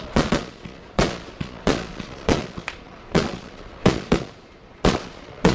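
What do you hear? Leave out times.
Fireworks going off in quick succession.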